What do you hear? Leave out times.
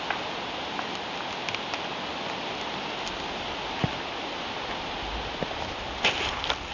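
Carrots being pulled by hand from a garden bed.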